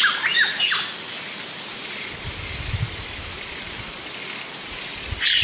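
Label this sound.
bird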